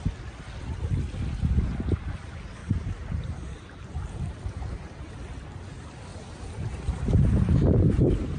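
Wind buffeting the microphone in uneven gusts, a low rumble that is strongest about eight seconds in.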